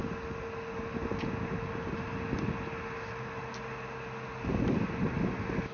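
Wind buffeting the microphone in uneven low gusts, with a strong gust about four and a half seconds in, over a faint steady hum.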